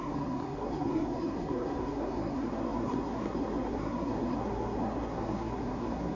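Car engine and tyre noise heard from inside the cabin while driving steadily along a street. The low engine hum drifts slightly lower in pitch through the middle.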